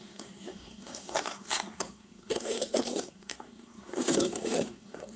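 Handling noise from a phone camera being moved and repositioned: a series of short rustles, scrapes and bumps against the microphone, the longest near the end.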